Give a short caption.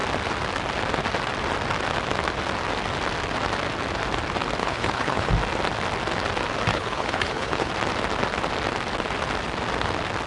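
Steady rain falling on an umbrella overhead and on the sea: an even hiss.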